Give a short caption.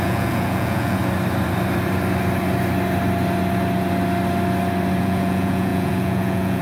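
Laverda M132 combine harvester's diesel engine running at steady working speed with a constant hum while the machine cuts a rice paddy on its tracks.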